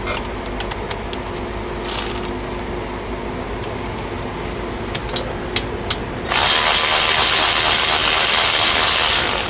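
Milwaukee cordless impact wrench hammering for about three seconds on the front brake caliper's bolts of a Mercedes, starting suddenly past the middle and stopping sharply. Light clicks and taps of tool handling come before it.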